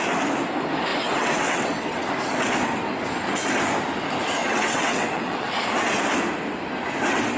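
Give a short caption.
CSX intermodal freight train rolling past close by.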